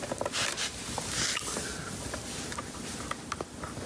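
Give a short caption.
Footsteps on carpet and handling rustle of a hand-held phone.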